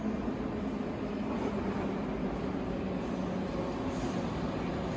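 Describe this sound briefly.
An 81-717/714 metro train pulls into the station alongside the platform, with a continuous heavy rumble of wheels and running gear and a low motor hum.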